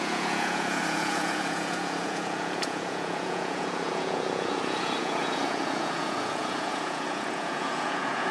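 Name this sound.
vehicle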